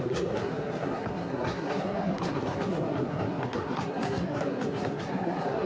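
Ruislip Lido Railway's 12-inch gauge miniature train running, with a steady low hum and frequent clicks of the wheels over the rail joints.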